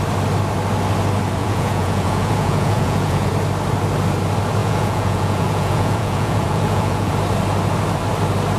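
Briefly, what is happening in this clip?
Cessna single-engine piston engine and propeller droning steadily, heard from inside the cockpit, with rushing air noise, on final approach to land.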